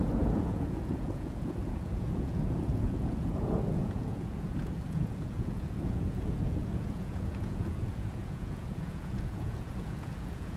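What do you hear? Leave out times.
Steady rain with thunder.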